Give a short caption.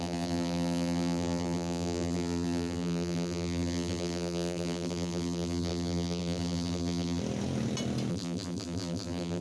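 A metal spatula strikes a large iron tawa a few times.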